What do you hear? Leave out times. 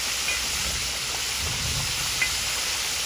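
Whole flounder deep-frying in a pot of vegetable oil: a steady hissing sizzle of bubbling oil.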